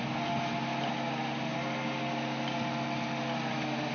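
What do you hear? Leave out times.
Compact tracked excavator's diesel engine running steadily as its mast-mounted hydraulic drive head screws a ground-screw anchor into hard ground, with a higher note wavering up and down over the engine.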